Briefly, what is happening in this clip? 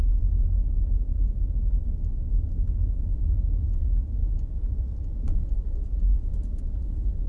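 Steady low rumble of a car driving on a paved road, heard from inside the cabin: engine and tyre noise, with a couple of faint clicks.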